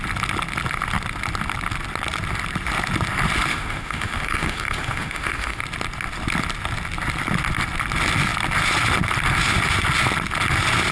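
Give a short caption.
Kei-Ski skis running through deep powder snow.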